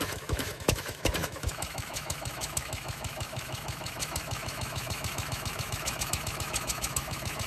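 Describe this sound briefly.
Kubota E6 6-horsepower kerosene stationary engine running, with a steady, even rhythm of firing beats.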